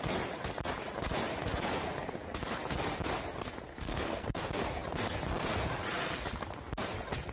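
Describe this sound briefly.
Three 20-shot consumer fireworks cakes firing together: a rapid, continuous run of bangs.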